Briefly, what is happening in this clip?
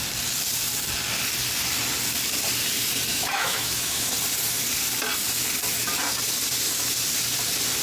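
Steaks, fried rice and vegetables sizzling on a hot flat-top griddle, a steady hiss. Now and then metal spatulas scrape and click against the griddle surface as the food is turned and moved.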